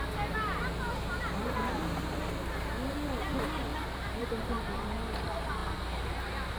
楊明夜市, Yangmei Dist. - night market
night market, vendors peddling